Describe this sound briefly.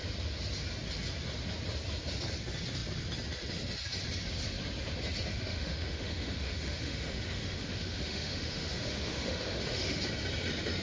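Mixed freight cars of a CSX manifest train rolling past: steel wheels running on the rails in a steady low rumble.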